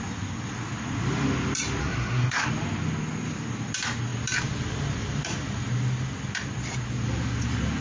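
Metal spatula scraping and clinking against a steel wok as stir-fried rice noodles are tossed, with about seven sharp clinks scattered through, over a steady low hum.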